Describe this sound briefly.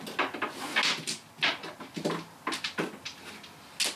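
Mahjong tiles clacking as players draw, set down and discard them on the felt table and against other tiles.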